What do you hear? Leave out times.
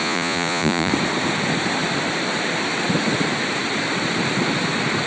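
Ocean surf washing up on a sandy beach: a steady rush of breaking waves and foam running up the sand.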